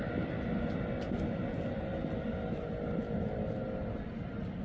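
Distant electric train passing over a level crossing: a low rumble with faint steady tones that fade out about four seconds in.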